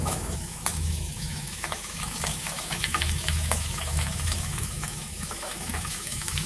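Chopped onion, garlic and dried red chillies sizzling in hot soybean oil in a kadai as they are added, with many small pops and crackles throughout.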